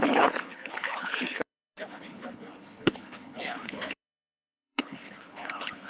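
Spectators cheering and shouting, loudest in the first half-second, then fading to scattered voices with a single sharp knock about two and a half seconds in. The sound drops to dead silence twice where the footage is cut.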